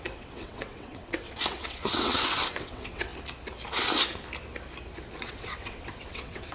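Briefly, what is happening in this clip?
Close-up eating sounds of chow mein noodles.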